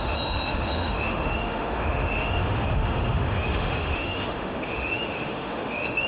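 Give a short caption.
Chorus of spring peepers: many short rising peeps overlapping without a break.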